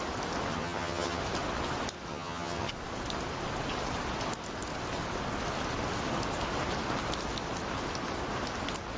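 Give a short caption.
Heavy rain pouring down: a dense, steady hiss of rain on pavement and puddles, with scattered drips ticking through it. The level dips briefly a few times.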